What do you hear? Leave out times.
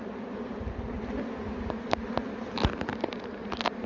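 Honeybees buzzing around an open hive: a steady hum.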